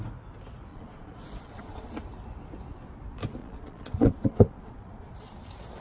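Wooden gabled hive roof knocking against the hive box as it is settled back into place, three sharp knocks close together about four seconds in, with a few fainter clicks of handling before them.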